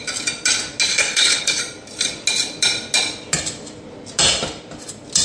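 A spoon clinking and knocking against the sides of a stainless steel saucepan while stirring chunks of Maroilles cheese into a thick batter. The knocks come about three a second, with a few heavier knocks in the second half.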